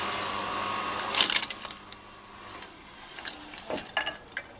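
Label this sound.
log splitter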